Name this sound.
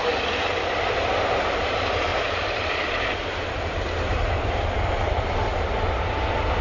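jet engine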